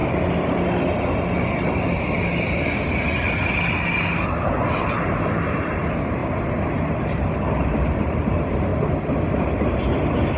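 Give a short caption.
Freight train of autorack cars rolling past on the rails.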